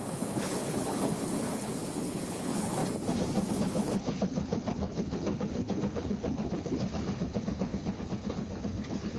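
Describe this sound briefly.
Narrow-gauge steam train hauled by tank locomotive 99 236, heard running on the line: a steady rumble and rhythmic clatter of wheels on the track with some steam hiss.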